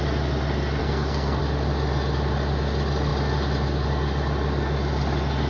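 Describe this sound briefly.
Air compressor engine running steadily while it blows out a borewell, with water and slurry rushing from the well.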